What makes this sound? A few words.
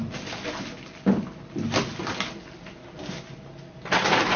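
plastic bag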